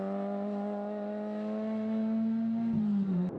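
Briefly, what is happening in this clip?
A Škoda Felicia rally car's four-cylinder engine run hard on a special stage: the engine note climbs and drops again and again as the driver works through gear changes and lifts for bends.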